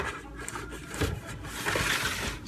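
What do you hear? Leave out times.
Handling noise as a plastic milk jug is lifted away and set down after pouring.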